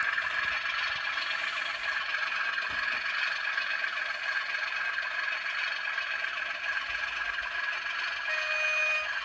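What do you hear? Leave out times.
Model railway diesel locomotives and flask wagons running on the track: a steady mechanical running sound.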